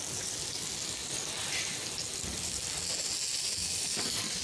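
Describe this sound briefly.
Mushrooms sizzling in a frying pan over high heat, searing and browning rather than stewing, with a few sharp knocks as the pan is worked.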